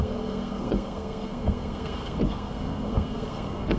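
Regular clicking inside a moving car over a steady low hum. A sharper click comes about every one and a half seconds, with a softer click halfway between each pair.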